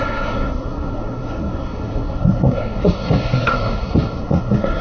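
Dry-erase marker writing on a whiteboard: a faint run of short strokes and taps, about two or three a second, starting about halfway in.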